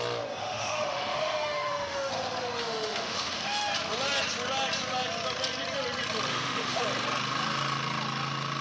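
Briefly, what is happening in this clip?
Rock bouncer buggy's engine revving hard on a steep dirt hill climb.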